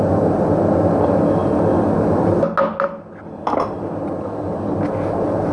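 Steady mechanical hum of the wheel balancer, broken about two and a half seconds in by two sharp knocks and a third a second later as a clip-on balance weight is fitted to the wheel rim. The hum then swells back to its steady level.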